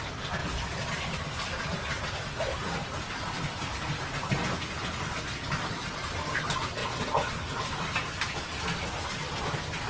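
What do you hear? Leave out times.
Hot spring water pouring steadily into a concrete soaking tub, a continuous gushing flow.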